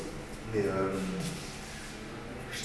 Montereau-Fault-Yonne, France - Montereau station
People discussing with their phone in the Montereau station. Bla-bla-blaaa blablabla...